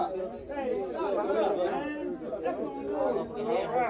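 Several people talking at once: indistinct, overlapping chatter with no single voice standing out.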